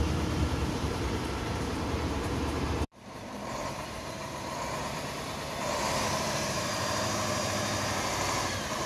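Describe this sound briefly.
Inside a LiAZ 5256.45 city bus on the move.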